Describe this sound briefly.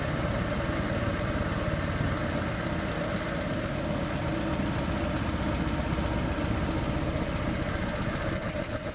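Homemade steam engine of a steam motorcycle running steadily under load, turning generators. Steam hisses loudly from a new valve whose seal has burnt through and is leaking.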